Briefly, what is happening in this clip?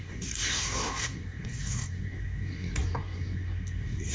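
Spatula scraping thick chocolate cake batter from a stainless steel mixing bowl into a Bundt pan: faint, irregular scrapes and light clicks.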